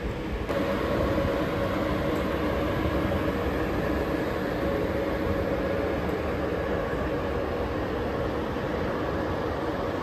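Railway locomotive running steadily: an even rushing noise with a few held tones, stepping up louder about half a second in.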